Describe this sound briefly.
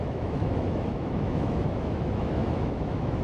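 Electric-hauled freight train of container wagons passing at speed: a loud, steady rumble of steel wheels on the rails.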